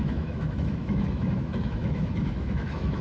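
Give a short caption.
Two steam locomotives working a freight train away, with the rumble and rattle of the wagons rolling over the rails.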